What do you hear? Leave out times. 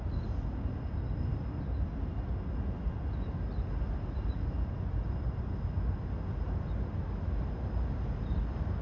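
Freight train approaching across a railroad trestle: the low, steady rumble of the EMD SD60E and GE AC44C6M diesel locomotives and the rolling train, growing slightly louder as it nears.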